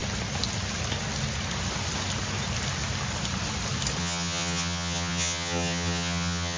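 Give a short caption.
Steady rain falling, with scattered ticks of drops over a low continuous rumble.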